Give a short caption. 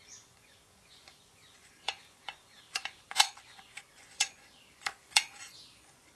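Robin EC17 recoil starter being reassembled by hand: the plastic pulley rubs and scrapes as it is seated and turned in its metal housing over the recoil spring.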